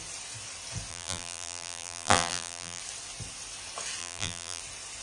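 Steady sizzle of chopped eggplant flesh frying in oil in a pan, with a few short sharp clicks from the hands working a ground-meat filling in a bowl; the loudest click comes about two seconds in.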